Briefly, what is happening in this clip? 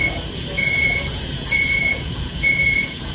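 Hospital bedside medical equipment alarm.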